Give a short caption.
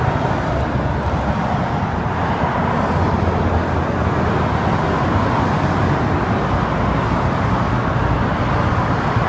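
Steady road traffic noise from passing cars.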